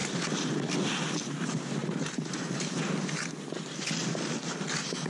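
Footsteps crunching in deep snow, a rapid uneven series of short crunches.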